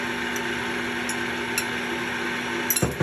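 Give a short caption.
Yonanas 902 soft-serve maker's electric motor running steadily with a constant hum as frozen fruit is churned through its chute.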